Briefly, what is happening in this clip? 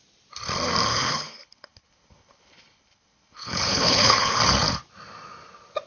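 Snoring.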